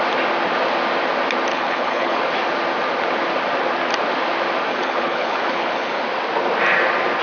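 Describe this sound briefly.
Steady hiss of heavy rain mixed with the churning propeller wash of a pusher tug, with a faint low hum underneath.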